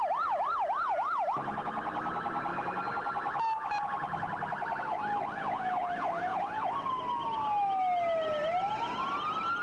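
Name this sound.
siren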